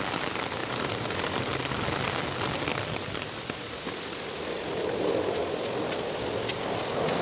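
Heavy rain pouring steadily onto wet pavement.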